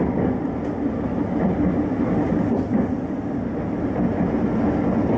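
Passenger train running along the track, heard from inside the front car: a steady rumble of wheels on rails with scattered clicks.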